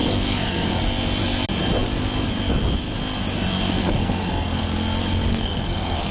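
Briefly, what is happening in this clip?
Dirt bike engine running under way on a gravel trail, its note holding steady and changing pitch in steps several times.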